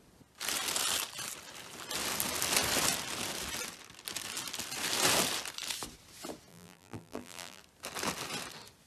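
Crinkling and rustling as a new canvas jacket and its wrapping are handled, in irregular bursts that start about half a second in and die away into a few small clicks near the end.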